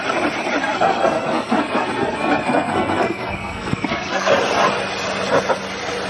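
Water spray from a hose rinsing a snowmobile, spattering steadily against its plastic body panels, footrests and suspension.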